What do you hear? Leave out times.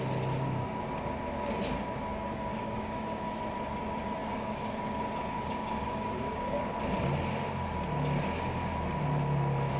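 The Detroit Diesel Series 50 inline-four diesel of a 1997 New Flyer D60 articulated transit bus running, its low note stepping up and down as the bus pulls away, shifts and slows. A steady high whine runs alongside, with a few brief clicks and rattles.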